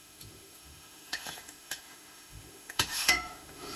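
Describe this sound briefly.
Perforated metal skimmer clinking and scraping against a pot while lifting fried plantains out of oil: a few faint clinks with a short metallic ring.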